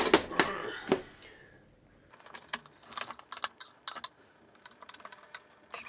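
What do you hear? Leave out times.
Small metal clicks and rattles of screws and mounting nuts being worked with a screwdriver on an aluminium mounting plate. Irregular ticks throughout.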